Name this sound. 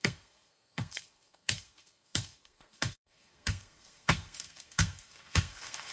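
strikes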